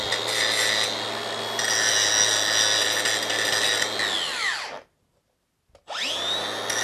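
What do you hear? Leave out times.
Angle grinder grinding down weld beads on a steel rectangular tube: a steady high whine with the scrape of the disc on metal.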